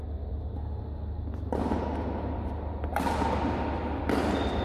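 Badminton rackets smacking a shuttlecock during a rally, three sharp hits about a second and a half apart, each ringing out in the echo of a large sports hall.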